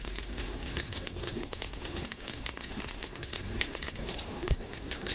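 Mustard seeds crackling and popping in hot oil in a small iron tempering ladle on a low gas flame: a dense, irregular run of sharp little pops with one louder pop late on, the spluttering stage of a rasam tempering.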